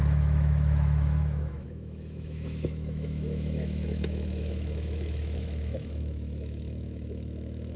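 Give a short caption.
BigHorn 550 side-by-side UTV engine running at a steady pitch while driving, heard from the cab.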